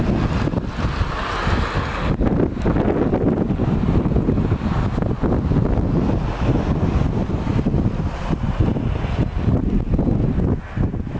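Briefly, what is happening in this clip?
Wind buffeting the camera microphone in uneven gusts, a low rumble through most of the stretch.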